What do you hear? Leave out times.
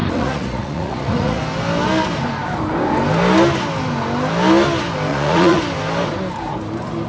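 Lamborghini Huracán's V10 heard from inside the cabin on the move.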